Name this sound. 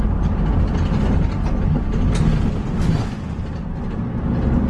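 bus engine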